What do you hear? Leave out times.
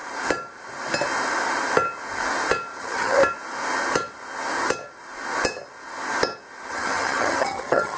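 Hand forging.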